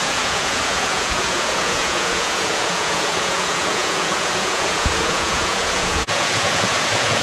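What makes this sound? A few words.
waterfall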